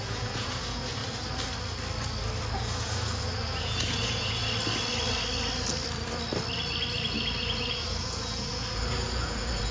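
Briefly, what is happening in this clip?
Honey bees buzzing in flight, a faint steady hum of many bees around the hives and an open sugar-water feeder, where they are frantically feeding and robbing.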